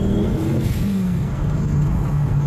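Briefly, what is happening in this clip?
Ford Focus XR5 Turbo's turbocharged 2.5-litre five-cylinder engine, breathing through a 3-inch custom intake, heard from inside the cabin.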